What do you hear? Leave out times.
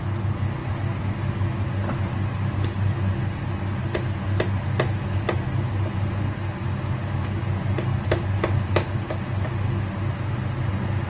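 Chef's knife striking a plastic cutting board while chopping tomato, garlic and spring onion: sharp knocks in scattered clusters.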